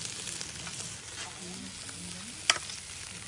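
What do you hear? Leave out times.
Marinated duck pieces sizzling on a wire grill over charcoal.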